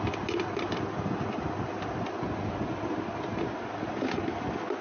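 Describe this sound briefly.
Handling sounds of an unboxed electric blower: a few sharp clicks and knocks as its rubber power cord is unwound and its plastic housing is picked up and set down. Under them runs a steady background hiss.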